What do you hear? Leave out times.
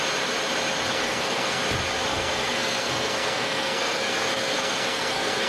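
Schulz Elektro 1400-watt wet-and-dry vacuum cleaner running as a blower, forcing air through its hose into a plastic bag with a steady high whine and a rush of air.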